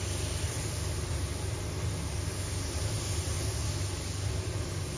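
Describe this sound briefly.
Steady low rumble with an airy hiss over it, from an automotive paint booth's air system and a compressed-air gravity-feed spray gun spraying paint.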